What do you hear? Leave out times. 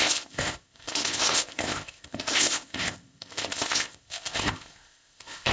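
Fluffy pink slime being squeezed and kneaded by hand.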